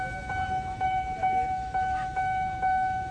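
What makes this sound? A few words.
railway crossing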